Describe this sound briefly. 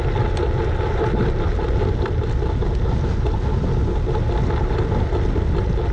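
Steady rumble of a moving scooter: wind on the camera's microphone and the wheels rolling over the road, with a faint steady whine running throughout.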